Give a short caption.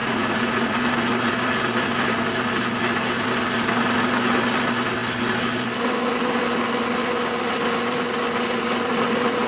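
Benchtop drill press running, its bit drilling small holes through stacked aluminium knife handle scales: a steady motor drone with the cutting noise.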